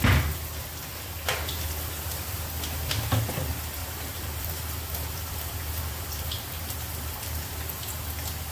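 Black glutinous-rice crackers (rengginang) deep-frying in oil in a wok, a steady crackling sizzle. A metal skimmer clacks against the wok once sharply about a third of a second in, then more lightly twice within the next few seconds as it is set down.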